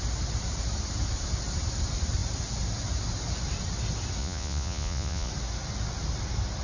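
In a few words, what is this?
ambient noise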